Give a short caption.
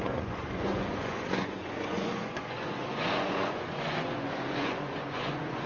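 Several stock car engines racing past, revving and rising and falling in pitch as the cars go by, with a few sharp knocks among them.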